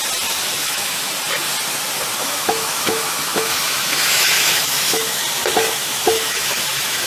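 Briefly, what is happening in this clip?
Raw seasoned chicken pieces sizzling on an electric griddle, with sharp knocks of a metal spatula striking the griddle plate as the meat is chopped and spread.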